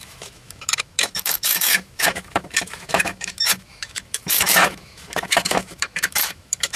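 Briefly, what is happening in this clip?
Small steel bolts, lock washers and nuts clinking as they are fitted by hand into a strut top mount.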